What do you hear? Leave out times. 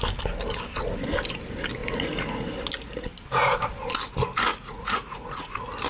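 Close-up wet eating sounds: chewing and lip smacking on a fried chicken wing covered in sticky hot sauce, with many small clicks as the wing is pulled apart by hand.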